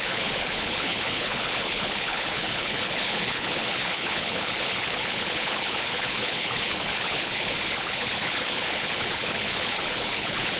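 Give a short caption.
Heavy rain falling steadily on a moving car, heard from inside the cabin as an even rushing hiss.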